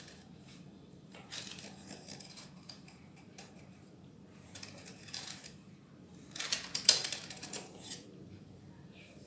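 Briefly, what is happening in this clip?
Knife blade scraping and clicking against the inside wall of a metal pudding tin as it is run around the edge to loosen a set caramel pudding. The sounds are faint and scattered.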